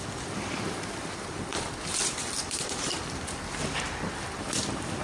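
Wood fire crackling with scattered sharp pops, two loud snaps coming just under two seconds in and near the end.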